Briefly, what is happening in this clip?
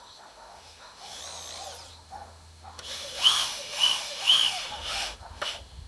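Cordless drill driving screws into birch poles, in short runs whose motor whine rises and falls.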